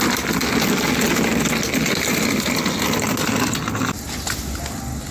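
Wheels of a rolling suitcase rumbling and rattling over a concrete sidewalk, with many small clicks. The rumble stops about three and a half seconds in.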